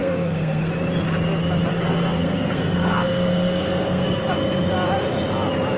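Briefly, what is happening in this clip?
A bus's diesel engine running under way, heard from inside the passenger cabin, loud and steady.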